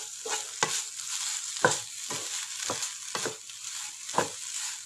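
Wooden spatula stirring and scraping a thick mixture of jackfruit and grated coconut around a nonstick pan, a soft scrape every half second to a second, over a faint steady hiss.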